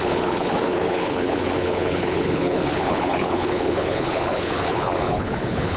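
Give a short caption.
Rotor and turbine noise of a large military helicopter coming in low to land.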